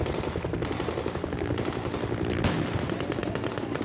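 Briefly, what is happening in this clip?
Rapid automatic gunfire, blank rounds fired in long bursts throughout.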